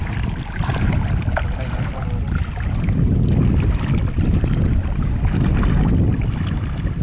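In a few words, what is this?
wind noise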